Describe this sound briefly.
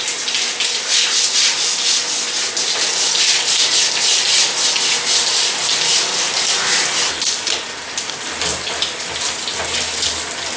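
Water from a hose spraying and splashing onto an Asian elephant's hide during its bath.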